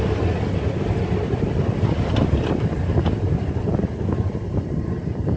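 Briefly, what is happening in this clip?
Steady low background rumble with a few light clicks as wires and a small circuit board are handled inside an amplifier chassis.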